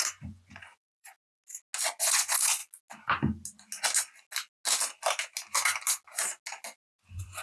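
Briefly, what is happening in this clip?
A foil trading-card booster pack being opened.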